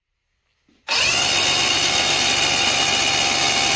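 Mercury outboard engine turning over on its electric starter, with a steady whirring that starts about a second in and rises slightly in pitch as it begins. It is being cranked so that a timing light can read the max ignition timing.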